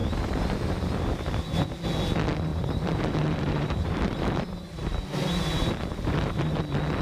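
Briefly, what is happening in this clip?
Quadcopter drone's motors and propellers running, heard from a camera on the drone: a steady high whine over a lower hum. Gusts of wind noise hit the microphone throughout.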